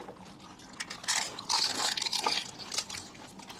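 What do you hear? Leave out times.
Close-up eating of fuchka (pani puri): hollow fried puri shells cracking and crunching as they are poked open and bitten, with wet bites of the water-filled puris, in irregular bursts.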